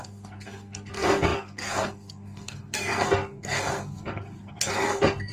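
Metal spatula stirring black chickpeas through hot salt in a steel kadai: repeated scraping strokes, the grains hissing and rattling against the metal, about one stroke every half second to second. This is dry roasting, the stage where the chana are turned in the hot salt until they puff up.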